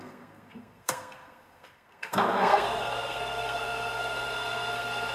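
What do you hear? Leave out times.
A few sharp knocks.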